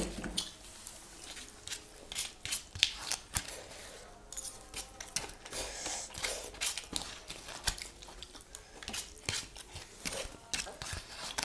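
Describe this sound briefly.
Eating at a table: spoons scraping and tapping foil paper plates amid chewing, a quick run of small clicks and crinkles.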